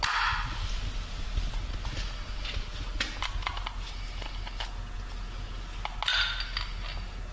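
Small metallic clicks and clinks from handling a used oil filter and its metal housing. Two sharper clicks with a brief ring, about half a second in and about six and a half seconds in, with lighter ticks between them.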